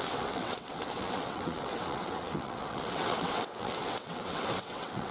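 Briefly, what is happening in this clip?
Heavy rain pelting a vehicle's windshield and roof, heard from inside the cab: a dense, steady hiss with a few brief dips.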